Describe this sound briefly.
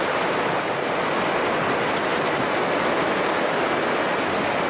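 Steady wash of surf breaking on an open beach.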